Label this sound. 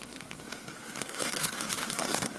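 rustling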